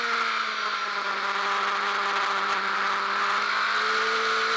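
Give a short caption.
Honda Fireblade's inline-four engine at full speed on track, over steady wind rush.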